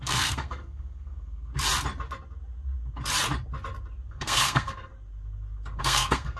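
Six short rubbing strokes at uneven gaps of about a second or so, made by hands working at the lamp fitting at the top of a homemade work-light post.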